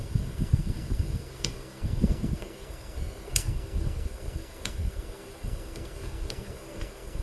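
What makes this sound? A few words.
bolts and nuts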